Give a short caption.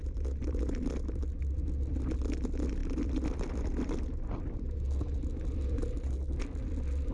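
E-mountain bike rolling over a gravel track: a steady low rumble of wind buffeting the action-camera microphone, with tyres crunching and the bike rattling over loose stones in many small knocks.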